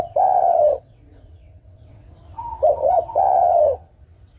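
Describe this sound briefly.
Spotted dove cooing.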